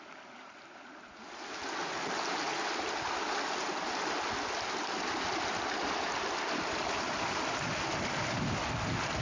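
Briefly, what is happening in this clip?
Shallow river rapids: water rushing steadily over riffles.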